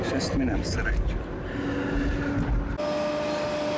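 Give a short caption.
Road noise inside a moving car's cabin, a loud low rumble.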